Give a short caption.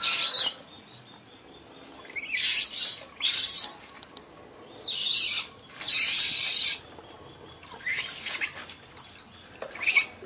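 A baby monkey's short, high-pitched squeals and shrieks, about nine cries spread through, several rising sharply in pitch, while being bathed; water splashes in a plastic tub between them.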